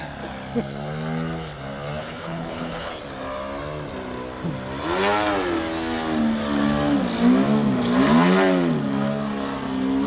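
Desert Aircraft DA-120 twin-cylinder two-stroke gas engine of a 35% scale Edge 540 RC aerobatic plane, fitted with canister mufflers and a 28x10 carbon propeller, running in flight. Its pitch swings up and down several times as the plane manoeuvres, louder in the second half.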